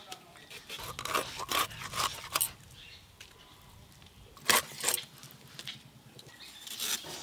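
Irregular scraping, rubbing and sharp clicks from hand work at a boti, a curved floor-mounted kitchen blade. First rohu fish is cut and scaled against the blade, then aromatics are peeled at it near the end; the two loudest clicks come about halfway through.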